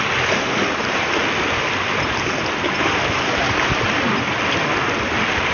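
Small sea waves washing and splashing against the boulders of a rock jetty, a steady hiss of moving water.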